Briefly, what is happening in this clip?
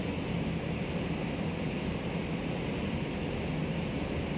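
Steady low drone of a boat's engine running on the river, under an even rushing hiss of water and wind.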